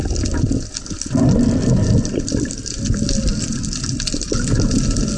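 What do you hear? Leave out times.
Seawater sloshing and bubbling around a camera in the sea: a dense low rumble broken by frequent small knocks and splashes.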